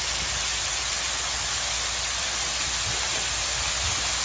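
Steady rain falling, an even hiss that starts suddenly a fraction of a second in.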